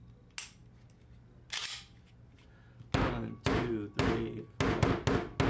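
A Glock pistol being struck hard against the edge of a workbench, giving a series of sharp knocks: two spaced apart, then a quicker run of about seven. It is a jar test of a newly built trigger group, checking that the trigger safety tab holds and the striker does not release.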